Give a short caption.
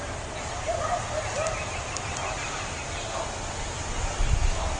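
Birds chirping, with many short, scattered calls throughout.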